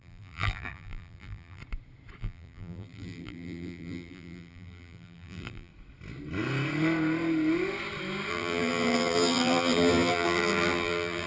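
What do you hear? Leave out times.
Turbocharged Honda K24 four-cylinder of a mid-engined 1991 CRX revving hard through donuts, its pitch rising and falling over and over as the rear tyres spin and squeal on asphalt.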